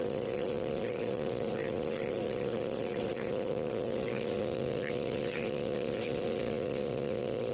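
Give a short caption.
Small electric air pump humming steadily, with faint scattered clicks over it.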